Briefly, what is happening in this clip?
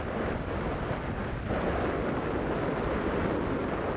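Ocean surf surging and washing around the jetty rocks, with wind buffeting the microphone.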